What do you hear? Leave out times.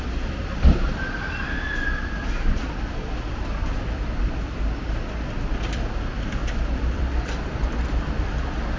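City street traffic.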